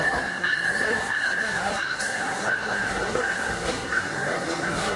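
NJ Transit Multilevel double-deck train passing close by at speed, a steady rolling rumble of the coaches' wheels on the rails with sharp knocks from the wheels over rail joints and a high whine running through it.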